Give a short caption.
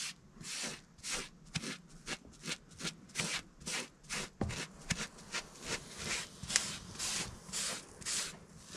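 Foam brush stroked repeatedly along a charred wooden hiking stick, spreading tung oil.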